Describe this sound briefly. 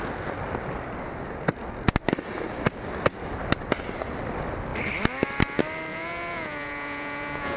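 Fireworks crackle and pop in sharp cracks over wind noise, recorded from the RC flying wing's onboard camera.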